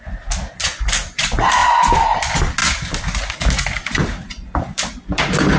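A husky's claws clicking and scrabbling on a hard floor in quick, irregular taps, mixed with knocks and rustling from handling, with a louder knock near the end.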